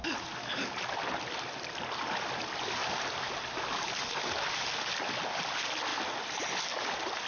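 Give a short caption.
Pool water splashing as a person swims.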